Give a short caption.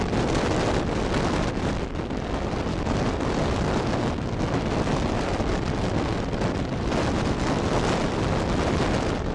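Steady roar of a Boeing 737-900's CFM56-7B turbofans climbing away at go-around thrust, with wind buffeting the microphone.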